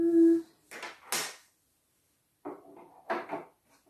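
Hard plastic dollhouse fence pieces being handled and pressed into place against the plastic house: short scraping and rattling sounds, with a sharp click near the end. A brief hummed 'hmm' opens it.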